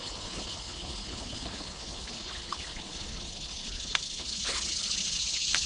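Outdoor ambience on the water: a low, steady rumble of wind on the microphone, with a few sharp little ticks in the second half.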